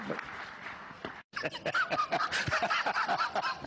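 Audience applause with crowd voices, dense rapid clapping; the sound drops out completely for an instant about one and a half seconds in, then the clapping resumes loudly.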